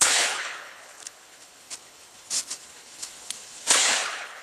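Two pistol shots from an Iver Johnson Safety Automatic top-break revolver in .38 S&W, fired about four seconds apart, each echoing away over about a second. A faint click comes shortly before the second shot.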